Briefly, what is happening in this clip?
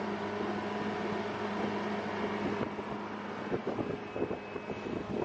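Small fishing boat's motor running steadily at a constant pitch while the boat is under way, with rushing wind and water noise over it.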